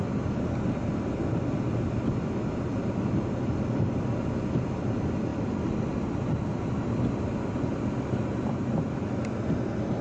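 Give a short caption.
Steady driving noise of a car, heard from inside its cabin: an even rumble of engine and tyres on a snowy road.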